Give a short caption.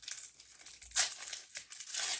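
Pokémon trading cards being flipped through by hand: repeated rustling, scraping and crinkling bursts as the cards slide over one another.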